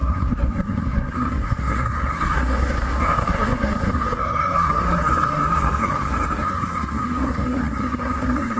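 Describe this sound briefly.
Racing kart's engine at racing speed, its pitch repeatedly climbing as it accelerates and dropping off when it lifts for corners.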